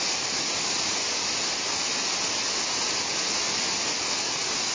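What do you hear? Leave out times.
Small river waterfall in flood after a typhoon, its swollen muddy torrent pouring over the drop into a churning plunge pool. It makes a loud, steady rush of falling water that does not change.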